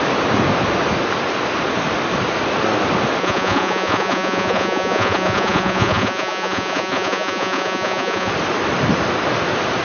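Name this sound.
creek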